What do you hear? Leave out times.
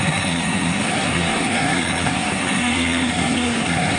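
Piper Super Cub's engine and propeller at full power through the takeoff roll and climb, a steady drone with rushing wind over the wing-mounted camera.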